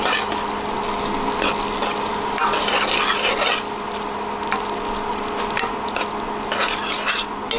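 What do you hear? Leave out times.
Metal spoon stirring thick macaroni and cheese in a stainless steel pot, scraping and clicking against the sides.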